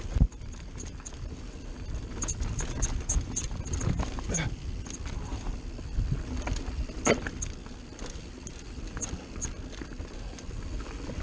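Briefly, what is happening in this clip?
Mountain bike riding fast down rocky dirt singletrack: a steady low rumble of tyres and wind, with scattered sharp knocks and rattles from the bike over rocks.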